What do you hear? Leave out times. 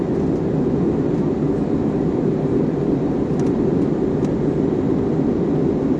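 Steady cabin roar of an Airbus A320-family airliner climbing after takeoff, heard from a window seat: jet engines at climb power and the rush of air past the fuselage, deep and unchanging.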